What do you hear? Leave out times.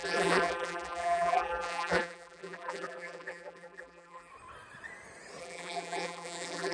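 Traxxas X-Maxx electric RC monster truck driving over dirt, its motor whining.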